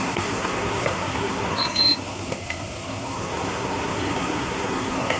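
Onion paste frying in a nonstick wok while a wooden spatula stirs and scrapes it, with scattered light taps of the spatula on the pan. Under it runs a steady hum. A short high double beep sounds about two seconds in, and the hum drops out for a moment before gliding back.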